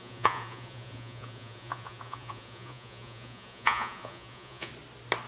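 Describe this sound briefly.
A kitchen knife knocks and taps on a plastic cutting board as garlic and a red onion are chopped, in scattered single strikes.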